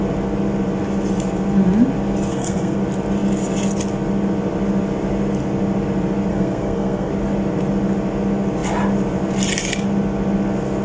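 A person biting into and chewing a chicken burger, with a few short, soft mouth and bite sounds, over a steady low hum that runs throughout.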